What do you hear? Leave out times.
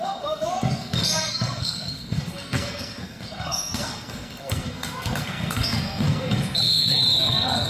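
Basketball game sounds echoing in a gymnasium: a ball bouncing on the hardwood floor, sneakers squeaking and players and spectators calling out.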